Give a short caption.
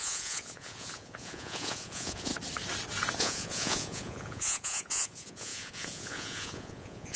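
Aerosol can of heat-resistant wax spraying in short hisses.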